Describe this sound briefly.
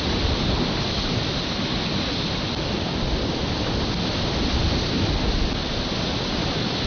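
Whitewater rapids of a fast alpine river rushing loud and steady around a kayak, heard close to the water with splashes hitting the camera, and a low rumble running under the hiss of the churning water.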